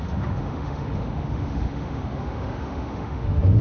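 Steady low outdoor rumble, with a louder swell just before the end.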